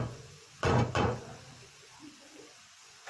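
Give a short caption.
A spatula knocking against a frying pan while breaking up minced meat.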